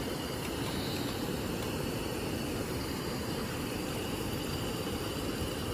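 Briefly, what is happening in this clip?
Pot of noodles at a rolling boil on a gas stove: a steady low rumble of the burner flame and bubbling water.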